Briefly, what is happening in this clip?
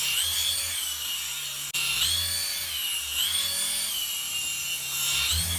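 Doraemon flying toy, a small rechargeable helicopter with two stacked rotors, buzzing in flight.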